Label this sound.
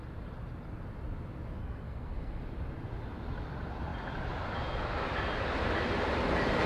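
train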